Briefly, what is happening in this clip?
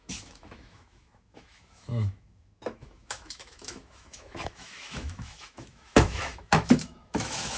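Small-room handling sounds: scattered light clicks and taps.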